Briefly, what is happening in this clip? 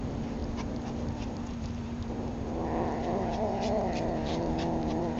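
Domestic cat growling low and continuously while it eats.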